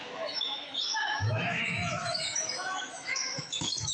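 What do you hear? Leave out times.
A basketball bouncing on a gym court during play.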